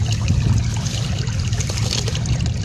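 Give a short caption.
Water trickling steadily through a slatted bamboo fish trap set in a running channel, with scattered small clicks.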